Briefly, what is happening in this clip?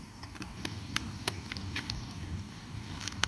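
Portable gas canister camp stove burning with a steady low rumble, with scattered sharp clicks and taps of a metal spoon and eggshells against the frying pan as eggs are cracked in.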